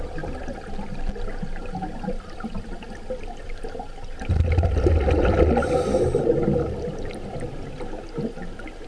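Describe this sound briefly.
Underwater water noise picked up by the camera.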